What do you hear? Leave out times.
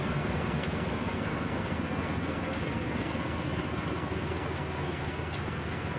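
Diesel-electric locomotive CC 203 01 06 running its engine loudly as it pulls slowly past close by during a shunting move.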